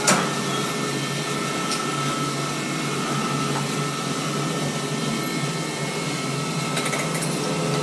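Steady mechanical hum of machinery running, with one sharp click under half a second in.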